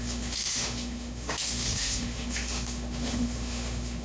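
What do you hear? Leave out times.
A Kong Wobbler, a hard plastic treat-dispensing toy, knocked about on a hard floor by a dog's nose: irregular bursts of rattling and clattering as kibble shakes inside it and spills out.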